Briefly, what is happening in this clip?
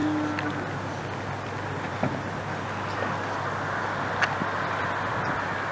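Steady outdoor background noise on an open deck: an even rushing sound with a low hum underneath and a few faint clicks.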